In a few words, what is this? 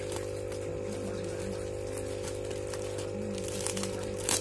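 plastic bag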